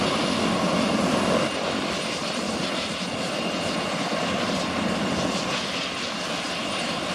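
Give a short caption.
Agusta A109E Power helicopter's twin turbine engines running on the ground with the main rotor turning: a steady high turbine whine over the rotor's noise.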